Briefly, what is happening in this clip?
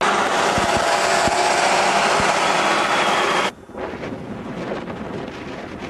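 Highway traffic noise.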